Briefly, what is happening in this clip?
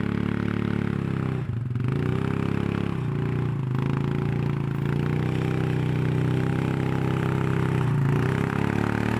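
ATV engine running under load while towing a round hay bale on a chain. The engine note repeatedly dips and climbs again as the throttle is eased off and opened.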